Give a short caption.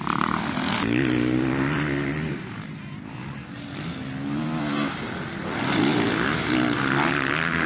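Motocross dirt bike engines revving hard and backing off again and again while racing.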